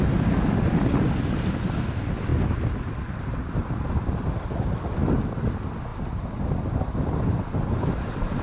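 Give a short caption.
Car driving at about 30 to 40 km/h on a paved road, heard from a roof-mounted camera.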